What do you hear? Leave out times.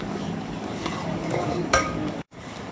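A spoon stirring and scraping round a large pot of cream that is cooking down into desi ghee, with small clinks against the pot.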